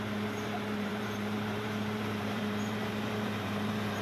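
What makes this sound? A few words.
bulldozer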